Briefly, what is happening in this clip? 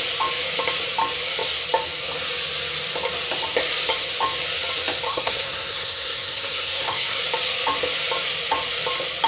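Chopped vegetables frying in an aluminium pressure cooker: a steady sizzle with frequent light clicks and scrapes of a spatula against the pot as they are stirred.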